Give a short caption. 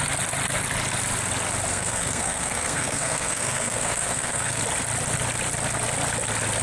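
Water trickling steadily through hydroponic lettuce gutters.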